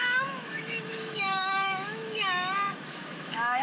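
A young girl crying in fear: a run of high, wavering wails with short gaps between them, loudest at the start and again near the end.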